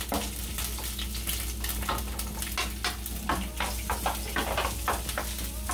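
Garlic and onion frying in hot oil in a pan, sizzling and being stirred, with many sharp crackles and scrapes at irregular intervals.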